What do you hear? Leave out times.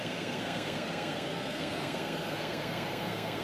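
Steady cabin noise inside a Boeing 777-300 rolling on the ground: an even rush of engine and air-conditioning noise with a low hum underneath, holding at one level without spooling up.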